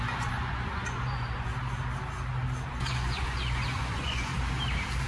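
Outdoor background: a steady low hum under an even haze, with a few faint short high chirps in the second half.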